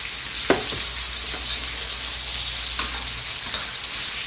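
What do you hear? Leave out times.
Chunks of snakehead fish frying in oil and red curry paste in a metal wok: a steady sizzle, with a metal spatula clinking and scraping against the wok now and then as the fish is stirred.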